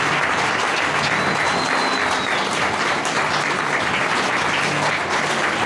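Theatre audience applauding at a curtain call: dense, steady clapping, with a brief high whistle over it about one and a half seconds in.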